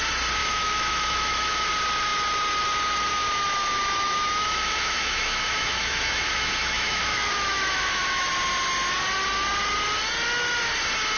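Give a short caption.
MJX F45 radio-controlled helicopter's electric motor and rotor whine, heard close up from its on-board camera. The pitch rises and falls repeatedly as the throttle changes through turns.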